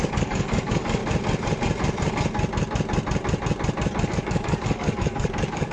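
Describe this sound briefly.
Engine-driven sugarcane juice crusher running steadily in a fast, even chugging beat as cane stalks are pressed through its rollers.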